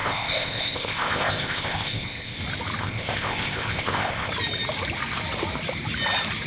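Water trickling and splashing lightly as people wade through a shallow pond, in small irregular strokes. Behind it runs a steady high-pitched background with short chirps repeating every second or so.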